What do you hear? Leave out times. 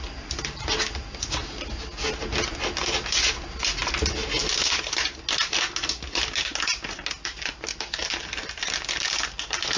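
A foil-backed plastic zip-lock bag being pulled open and handled.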